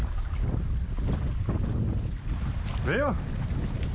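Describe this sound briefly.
Wind buffeting the microphone, a steady low rumble with gusts, over water washing against shoreline rocks.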